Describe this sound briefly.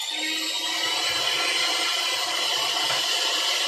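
Electric hand mixer with dough hooks kneading dough.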